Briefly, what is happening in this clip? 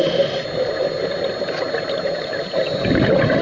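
Muffled underwater gurgling and bubbling.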